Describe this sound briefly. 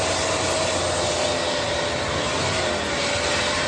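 Jeep Grand Cherokee's 4.0-litre straight-six working hard under load, climbing a muddy, snowy slope.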